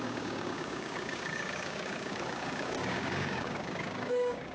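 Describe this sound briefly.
A car engine running steadily as the car drives.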